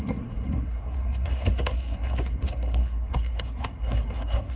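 Small plastic clicks and rattles from the dashboard clock module of a 1987 Toyota Cressida as it is worked loose and pulled out of the dash trim. A steady low rumble runs underneath.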